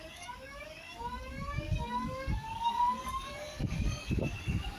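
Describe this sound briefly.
Class 323 electric multiple unit pulling away, its traction motors giving a stepped, rising whine, several tones climbing together as it gathers speed.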